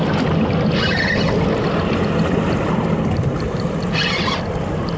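Steady low hum of the boat idling, with water washing along the hull and two short hissing splashes, one about a second in and one near the four-second mark.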